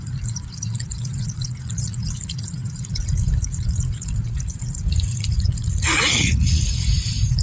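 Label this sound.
garden hose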